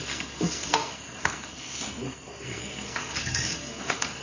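Light clinks and taps of small hard objects being handled, a handful of separate sharp clicks spread through.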